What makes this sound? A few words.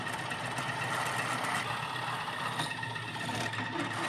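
drill press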